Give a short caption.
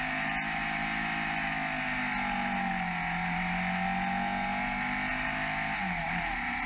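Formula Vee racing car's air-cooled Volkswagen flat-four engine, heard on board at racing speed.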